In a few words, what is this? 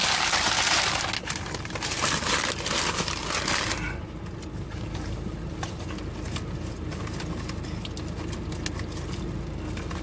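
wrapper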